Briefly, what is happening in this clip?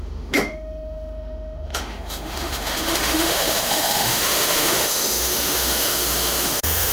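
A few sharp clicks.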